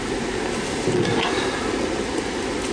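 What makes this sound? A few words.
hands handling metal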